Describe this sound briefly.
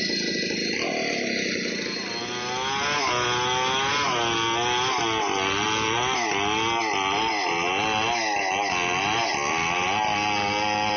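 Stihl 070 two-stroke chainsaw ripping a log lengthwise into planks.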